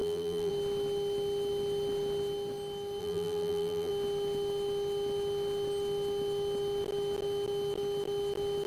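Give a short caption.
Steady electrical whine on a light aircraft's intercom and radio audio: one unchanging mid-pitched tone with fainter overtones, over a weaker pulsing low drone.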